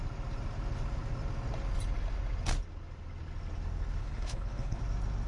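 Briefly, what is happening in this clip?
Truck's diesel engine running as it drives, heard from inside the cab: a steady low rumble.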